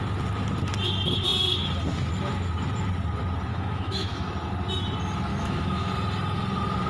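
Engine of the vehicle carrying the camera running steadily as it drives down a busy town street, mixed with passing traffic noise. A short high-pitched toot sounds about one and a half seconds in.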